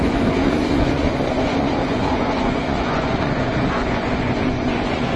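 Motorcycle engine running steadily at cruising speed, heard from the bike itself, with a constant rush of wind and road noise over the microphone.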